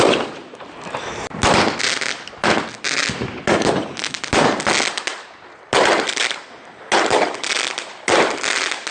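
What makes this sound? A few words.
fireworks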